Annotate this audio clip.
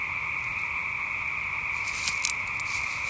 Soundscapes > Nature
Frogs in the night
countryside, dog, farm, field-recording, frogs, nature